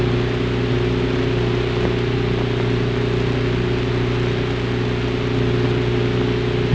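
Steady low electrical hum with hiss, the background noise of an old film soundtrack between narration, with no other sound; the hum grows louder shortly before the end.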